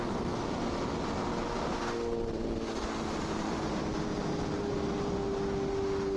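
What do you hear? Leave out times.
Sport motorcycle engine running steadily at highway speed under heavy wind rush.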